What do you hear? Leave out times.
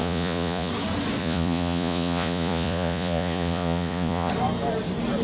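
A 1955 Chevrolet pro street hardtop's engine idling steadily through its exhaust, with people's voices talking over it.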